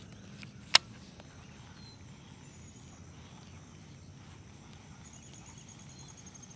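Baitcasting reel cranked in a slow, steady retrieve, a low rumble of reel and handling noise, with one sharp click about a second in.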